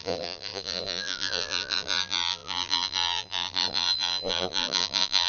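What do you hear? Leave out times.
White-breasted waterhens calling: a fast, unbroken series of repeated notes.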